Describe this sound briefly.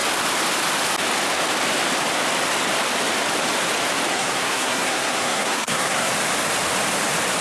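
Small waterfall, a stream of white water tumbling over rocks, giving a steady, even rush that shifts slightly in tone a few times.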